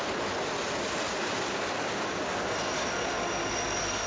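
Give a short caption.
Freight cars (boxcars, covered hoppers and tank cars) rolling past on steel rails, wheels clattering over the rail joints in a steady loud rumble.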